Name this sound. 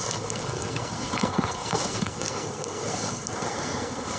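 insect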